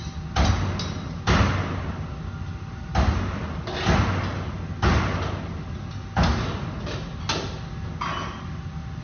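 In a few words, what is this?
kitchen clatter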